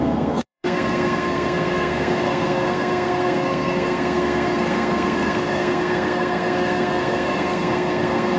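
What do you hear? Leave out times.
IVECO Magirus aerial ladder truck running with its ladder raised.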